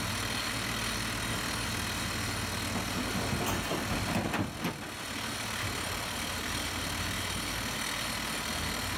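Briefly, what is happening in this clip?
Komatsu PC350 excavator's turbocharged six-cylinder diesel engine (SAA6D114E-3) running steadily while it works.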